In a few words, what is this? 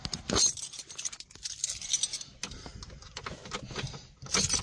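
car engine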